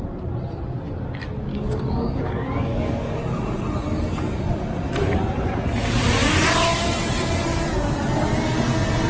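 DJI Mini 2 quadcopter's propellers spinning up about five and a half seconds in as it lifts off, then a steady high whine of its four motors and propellers as it climbs to a hover.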